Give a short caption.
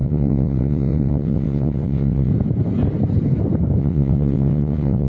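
Steady low rushing of wind over the microphone with tyre rumble on asphalt, from a bicycle being ridden along a paved street.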